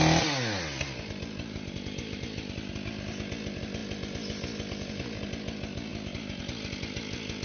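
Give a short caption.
Two-stroke chainsaw idling with an even pulse.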